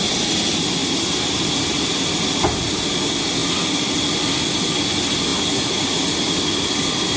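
Large sawmill band saw running with a steady hissing whir while a heavy wooden slab is fed into the blade. A single brief click about two and a half seconds in.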